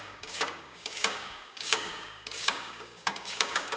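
Ratchet on a 9/16 socket clicking in short strokes, irregularly about every half second to second and quicker near the end, as a steel bolt is tightened into the aluminium retainer in a snowmobile's bottom drive shaft. A steady low hum runs underneath.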